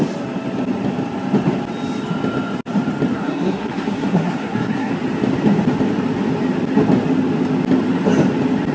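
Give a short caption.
Nankai electric commuter train heard from its driver's cab, running at about 55 to 67 km/h: a steady rumble of wheels on rail, with occasional short knocks.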